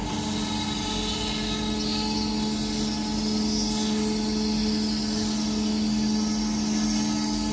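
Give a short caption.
BCAMCNC BCM2030D CNC router running steadily with a constant whine, its bit routing a lattice pattern through a fibreboard sheet. A high hiss from the cutting rises and falls as the bit moves, with a couple of short lulls.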